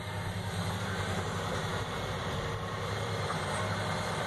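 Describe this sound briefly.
John Deere 470G excavator's diesel engine running steadily under load as it works fill dirt.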